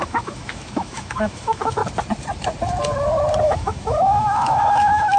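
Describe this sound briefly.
Seven-month-old chicken vocalising: scattered light taps.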